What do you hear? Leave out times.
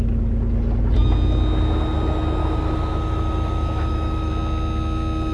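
Mercury outboard motor on a bass boat running.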